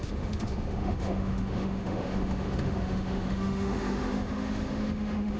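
Rally car's engine running hard at a nearly steady pitch, heard from inside the cabin over loud road and tyre noise, with scattered sharp ticks.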